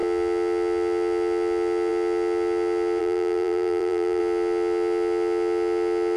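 Telephone dial tone: a steady, unbroken tone that cuts off suddenly near the end.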